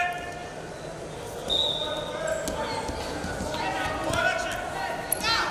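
Men shouting short calls across a large hall, with dull thuds of the wrestlers' bodies and feet on the wrestling mat. There is a brief high steady tone about one and a half seconds in.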